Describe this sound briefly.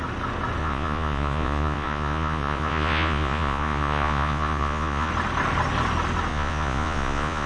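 Heavy lorry's diesel engine running steadily.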